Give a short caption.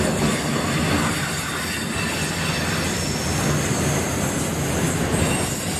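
Container freight wagons rolling past close by: a steady loud rumble and rush of steel wheels on rail, with thin high-pitched wheel squeals coming and going and some clickety-clack over the rail joints.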